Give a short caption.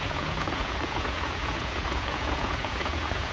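Steady rain falling on leaves.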